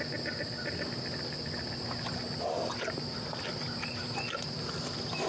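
Steady, high-pitched insect chorus of crickets chirring, with a couple of soft rustles and a few faint clicks.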